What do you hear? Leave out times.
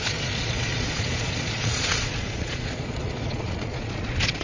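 A slice of frozen pizza sizzling steadily in a frying pan on baking paper, the sizzle coming from liquid seeping out of the pizza, which the cooks put down to its frozen spinach topping.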